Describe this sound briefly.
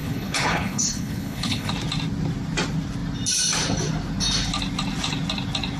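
Zoyer ZY988 overlock (merrow) sewing machine running while stitching the edge of a mesh shoe upper.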